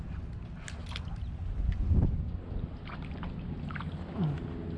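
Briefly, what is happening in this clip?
Steady low rumble of wind on the microphone over a kayak on the water, with a few small clicks and knocks from handling the rod and reel.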